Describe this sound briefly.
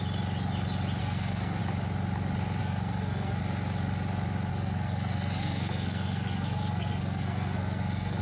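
A steady low motor hum that holds an even pitch throughout.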